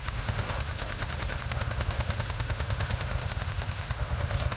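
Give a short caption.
Lanz Bulldog tractor's single-cylinder hot-bulb two-stroke engine chugging with a rapid, even knock while it pulls a plough under load.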